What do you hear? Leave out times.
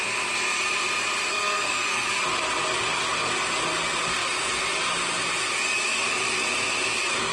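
Oster countertop blender with a glass jar running on its low smoothie setting, its motor whirring steadily as the blades churn frozen pineapple chunks, oranges and juice. Its whine shifts in pitch a couple of times as the load changes.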